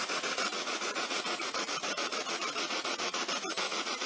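Spirit box (ghost box) radio scanning through stations: a steady hiss of static chopped by rapid, even ticks as it sweeps.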